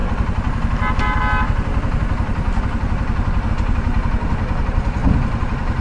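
Hero Honda Karizma's 223 cc single-cylinder four-stroke engine idling steadily, with a short vehicle horn toot about half a second in.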